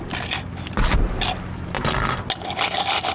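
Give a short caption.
Sharp rustles and clicks from handling a flexible plastic water bag.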